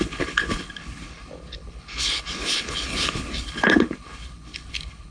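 Eight-strand fibre rope handled and worked by hand during an eye splice: scattered rustles and small clicks of the strands, with one louder sharp knock about four seconds in.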